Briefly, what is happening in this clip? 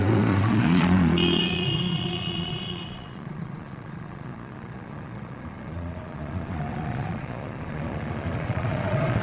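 Road traffic passing.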